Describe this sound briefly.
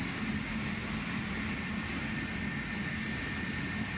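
Rice mill machinery running: electric motors and milling machines making a steady mechanical din, with a constant low hum and fainter high whines over it.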